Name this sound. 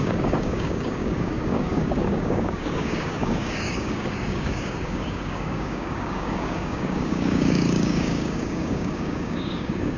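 wind noise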